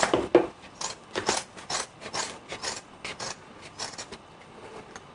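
Scissors cutting through thick felt: a run of crisp snips, about two a second, that stops about four seconds in.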